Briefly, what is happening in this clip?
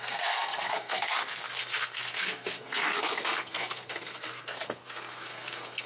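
Drain rods with a plunger disc clattering, scraping and splashing in a drain chamber, working at a U-bend blocked with effluent and gravel.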